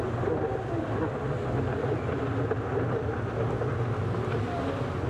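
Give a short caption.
Jet ski engines running hard at racing speed, their pitch wavering up and down as the craft pass and turn.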